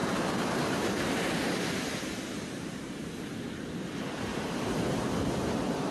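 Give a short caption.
Sea surf breaking on a beach.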